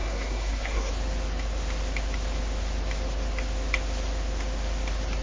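Light, irregular ticks and taps of a pen stylus on the writing surface as words are written by hand, over a steady electrical hum.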